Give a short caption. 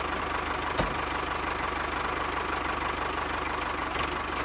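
Birds chirp and a rooster crows in a farmyard.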